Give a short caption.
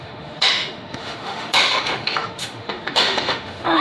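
Banknotes and the plastic sheet under them rustling as a pile of cash from a smashed piggy bank is handled.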